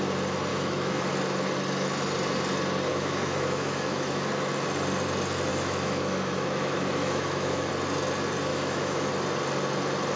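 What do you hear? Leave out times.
TYM T264 compact tractor's diesel engine running steadily at working speed, driving a finish mower through the PTO as it cuts tall grass, with the mower's spinning blades whirring under the engine note.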